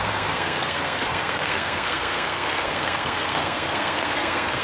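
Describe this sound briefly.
Several sparklers burning at once on a hanging rotating sparkler frame, a steady hiss.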